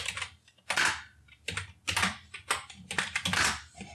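Typing on a computer keyboard: quick, uneven bursts of keystroke clicks, the sharpest about a second in.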